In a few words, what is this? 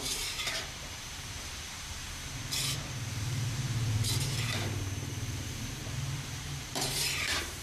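stirring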